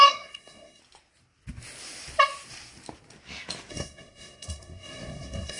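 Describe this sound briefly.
Old-fashioned rubber-bulb bike horn squeezed by a dog.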